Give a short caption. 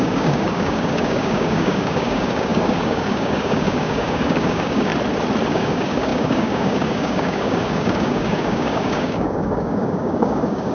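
Steady rushing of running water in a polar bear's pool, a rain-like hiss that holds at one level.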